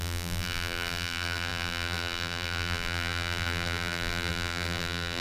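Small wave breaking and washing up the beach on a calm sea: a hiss of surf sets in about half a second in and runs on over a low rumble.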